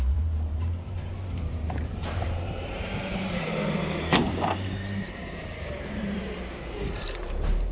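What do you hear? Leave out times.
Diesel engine of a Volvo wheel loader running, its revs rising and falling, with several sharp knocks.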